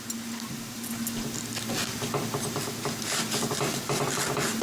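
Kitchen knife slicing through a halved pink grapefruit on a wooden cutting board. A run of small wet crackles and clicks from the blade cutting the flesh and tapping the board grows busier after about two seconds.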